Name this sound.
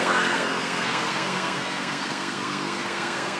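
engine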